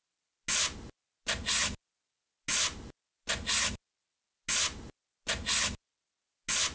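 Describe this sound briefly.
Paintbrush strokes on cold press watercolor paper, recorded and laid out as a rhythmic soundtrack.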